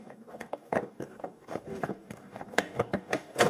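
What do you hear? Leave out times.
Plastic push clips being pried out of a car's wheel-well splash shield with a small pry tool: scattered sharp clicks and snaps.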